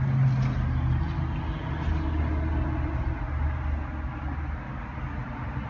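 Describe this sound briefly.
A 2014 Toyota Corolla LE's four-cylinder engine idling, heard from inside the cabin as a steady low hum.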